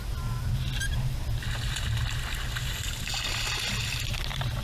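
Water sloshing against the boat's hull. About three seconds in, a hooked bass splashes and thrashes at the surface beside the boat, followed by a few light clicks.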